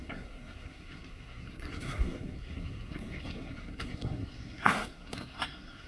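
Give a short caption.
Mountain bike riding down a leaf-covered dirt trail, heard through a camera mounted on the bike: a steady rumble of tyres and frame vibration with frequent sharp knocks and rattles as it hits bumps.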